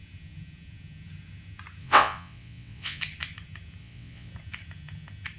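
Small plastic clicks and taps from makeup items being handled: one sharp click about two seconds in, then a quick run of lighter clicks and a few more scattered taps near the end.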